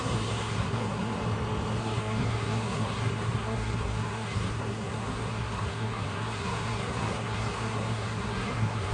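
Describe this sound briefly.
John Deere combine harvesting oats: the engine and threshing machinery run with a steady droning hum that fades slowly as the machine moves away.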